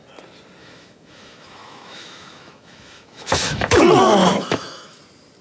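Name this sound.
human gasp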